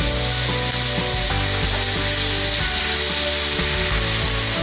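Eel stir-fry with lemongrass and chili sizzling in a hot wok, a steady hiss that grows a little fuller midway.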